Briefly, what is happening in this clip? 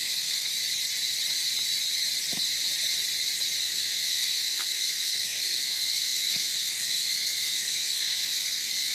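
Steady, high-pitched insect chorus droning without a break, with a few faint clicks now and then.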